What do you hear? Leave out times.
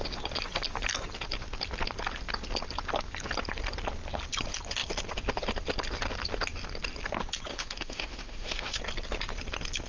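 Close-miked chewing and biting of chicken curry with rice eaten by hand, with many short crunches and clicks.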